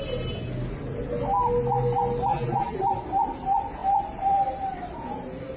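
Zebra dove (perkutut bangkok) cooing about one and a half seconds in: a quick run of about nine short staccato notes, ending in one longer held note.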